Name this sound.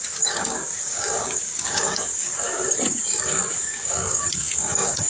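breathing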